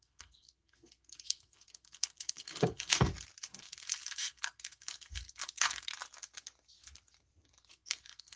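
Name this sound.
plastic packaging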